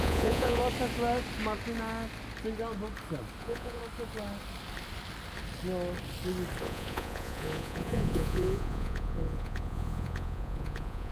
Moravska, Vinohrady, Prag - signals of pedestrian lights, passers-by. [I used Olympus LS-11 with binaural microphones Soundman OKM II AVPOP A3]
Prague-Prague, Czech Republic